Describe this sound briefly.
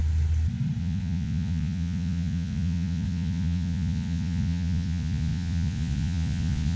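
Versatile 260 tractor's engine running steadily while pulling a 16-row John Deere 1770 corn planter, with scattered light ticks and rattles.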